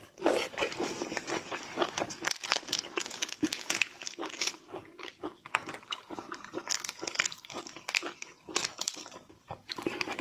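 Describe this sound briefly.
Close-miked chewing and biting of raw shrimp: a dense run of wet mouth clicks and crunches with short pauses between bites.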